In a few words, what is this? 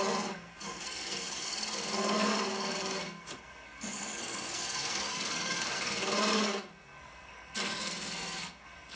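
wood lathe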